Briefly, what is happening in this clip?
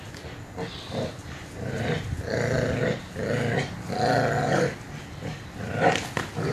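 Dogs play-growling in repeated bursts while tugging a toy between them, with a few sharp clicks.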